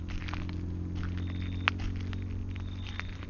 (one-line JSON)
{"title": "path of seasons, round path, piramida - crickets, nightbird, walk", "date": "2013-08-08 23:35:00", "latitude": "46.57", "longitude": "15.65", "timezone": "Europe/Ljubljana"}